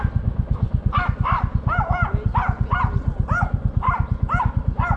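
A dog barking over and over, about two barks a second, over the steady low thumping of a Royal Enfield Classic 350's single-cylinder engine running.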